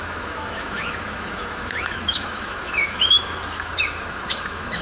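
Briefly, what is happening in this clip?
Small birds chirping, many short, sharp notes, mostly dropping in pitch, coming thick and fast from several birds at once over a steady background hum.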